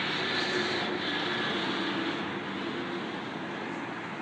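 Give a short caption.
Road traffic.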